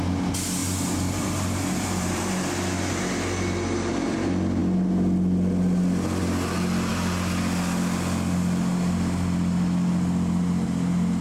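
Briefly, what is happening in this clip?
Great Western Railway Class 165 diesel multiple unit drawing slowly into the platform.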